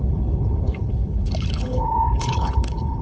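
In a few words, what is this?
fish splash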